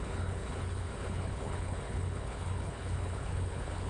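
Outrigger boat's engine running steadily under way, a low drone that pulses about twice a second, over the rush of water churning along the hull.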